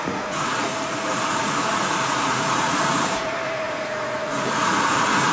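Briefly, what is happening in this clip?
Upright vacuum cleaner running with a steady motor whine over the rush of suction, with a few knocks as it is pushed about.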